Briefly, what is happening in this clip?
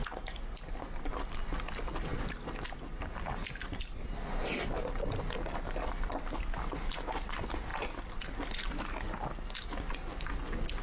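Close-miked biting and chewing of braised pig intestine fat (jiguanyou), a steady run of irregular mouth clicks and smacks from a lapel microphone.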